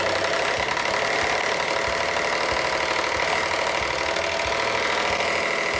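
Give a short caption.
Small electric desk fan running steadily: motor hum and blade whir with a steady high whine.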